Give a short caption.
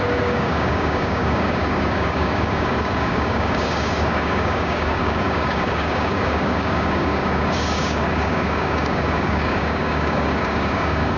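Aerial ladder fire truck's engine running steadily with a dense, even drone.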